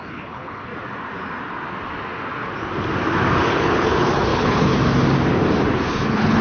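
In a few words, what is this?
diesel locomotive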